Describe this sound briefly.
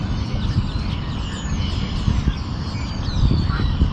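Birds chirping, a string of short, falling high calls, over a low steady rumble.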